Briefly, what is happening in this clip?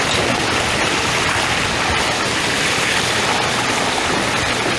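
Water spraying from the open end of a garden hose onto grass: a low, steady hiss.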